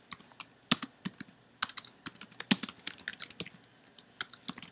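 Typing on a computer keyboard: an irregular run of key clicks, a few a second, with a short pause in the middle.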